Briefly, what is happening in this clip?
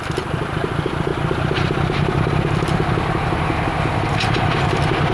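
Diesel locomotive approaching under power and passing close by, its engine working hard with dark exhaust.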